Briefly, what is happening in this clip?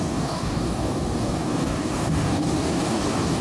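Sea waves breaking and washing up a sandy beach against boulders: a steady rush of surf and foam.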